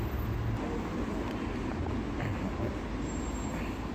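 Street traffic noise: a steady low rumble with a couple of faint knocks in the middle.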